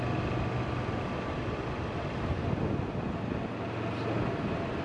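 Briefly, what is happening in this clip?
Golf cart driving along a paved lane: a steady hum and rumble.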